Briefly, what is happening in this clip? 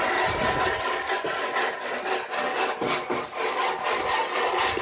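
Maize kernels being stirred and scraped in a pan over a wood fire: a continuous, dense rattling and scraping.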